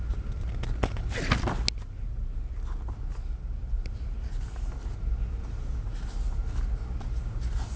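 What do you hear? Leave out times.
Pages of a large book being turned and smoothed by hand: scattered papery rustles and swishes, a few louder page turns among them, over a low steady hum.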